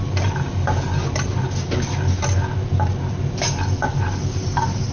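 Almonds and cashews being stirred as they dry-roast in a metal pan: irregular clicks and scrapes of the nuts and spatula against the pan, over a steady low hiss.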